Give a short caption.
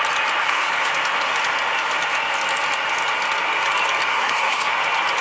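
Model railroad freight cars rolling past on the track: a steady whir of metal wheels on rails with quick, irregular clicking from the wheels over the rail joints.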